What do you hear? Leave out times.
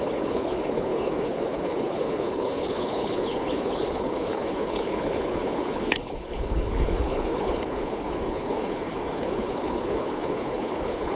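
Shallow river rapids rushing over stones, a steady, even roar of water.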